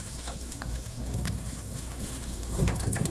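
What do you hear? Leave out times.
Bullock cart rolling along a road: a steady low rumble from the wheels, with scattered knocks and clicks from the wooden cart and yoke.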